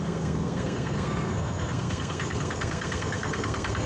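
A vehicle engine idling close by in street traffic: a steady low rumble, joined about halfway through by a rapid, even rattling clatter.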